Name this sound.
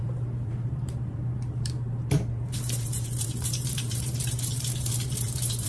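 hands rubbing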